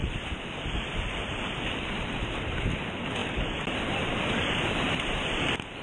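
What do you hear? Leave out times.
Whitewater rapids rushing loudly around a kayak, heard close up from a camera on the boat, with waves breaking over the bow.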